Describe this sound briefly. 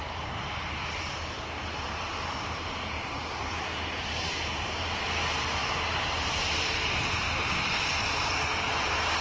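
Airliner engines running steadily and loudly.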